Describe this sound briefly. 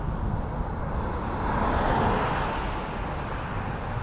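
Road traffic on a highway bridge.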